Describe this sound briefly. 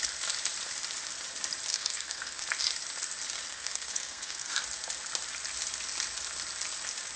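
Back bacon rashers and black pudding slices sizzling in a carbon steel frying pan: a steady hiss with scattered crackles of spitting fat, swelling a little now and then.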